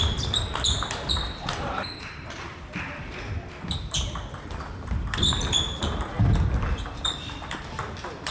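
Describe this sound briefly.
Table tennis rally: the plastic ball clicking off the rubber bats and the table in quick alternation, each hit ringing briefly.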